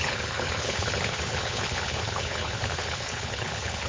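Batter-coated, potato-stuffed bread patty deep-frying in hot oil: a steady sizzle with fine crackling.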